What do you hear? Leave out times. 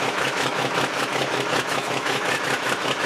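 Cummins L10 inline-six diesel running at the exhaust stack, its exhaust pulses plainly separate at idle.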